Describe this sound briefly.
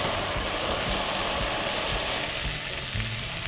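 Diced vegetables and tomato paste sizzling in a hot pot as red wine is poured in to deglaze and boil off, with a spatula stirring through them.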